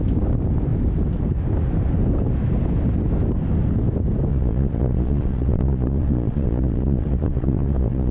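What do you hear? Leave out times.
Steady wind noise buffeting the microphone of a moving motorcycle, with the bike's running and road noise underneath.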